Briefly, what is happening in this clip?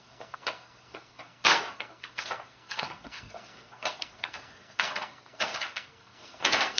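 Brown paper bag crinkling and rustling in irregular bursts with pauses, as kittens paw at it and climb on and into it.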